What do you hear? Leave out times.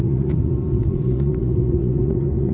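Cabin noise of an Airbus A320 taxiing: a steady low rumble with a constant hum running through it.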